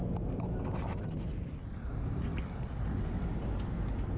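Street traffic: a small shuttle bus drives past close by as it turns, its engine and tyres heard over a dense low rumble of wind buffeting the microphone.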